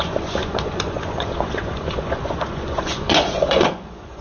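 Thick chipotle sauce simmering in a pan, with many small scattered pops. A glass lid clatters down onto the pan near the end, with two sharp knocks.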